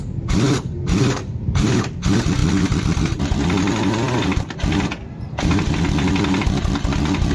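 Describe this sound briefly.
Heavy impact wrench hammering on a dump truck's wheel lug nuts: several short trigger bursts.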